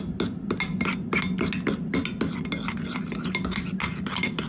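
A metal spoon stirring sauce in a ceramic bowl, clinking against the bowl's sides about three times a second, over a steady low hum.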